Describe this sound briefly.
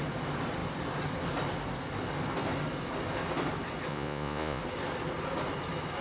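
Train running along the track, heard from inside the car behind the driver's cab. There is a steady rumble of wheels on rail with a low hum, and scattered clicks as the wheels pass over rail joints and points.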